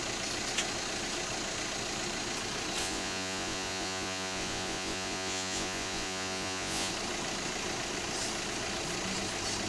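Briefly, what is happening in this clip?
Tour bus engine idling steadily, heard from inside the bus cabin.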